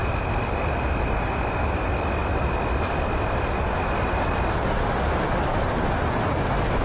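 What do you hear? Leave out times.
Crickets chirping in a steady, high, pulsing trill over a faint background hiss.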